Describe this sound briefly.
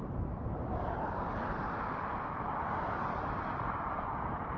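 Articulated lorries and cars passing on a dual carriageway, their tyre and engine noise swelling and fading as one vehicle after another goes by.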